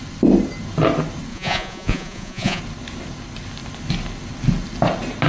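Metal spoon stirring flour and water in a bowl, scraping and knocking against the bowl in a string of irregular short strokes as the dough is mixed.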